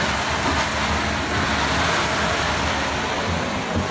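2-inch carpet-cleaning extraction wand drawing hot water and air up through the carpet: a steady hiss of suction with a faint hum underneath.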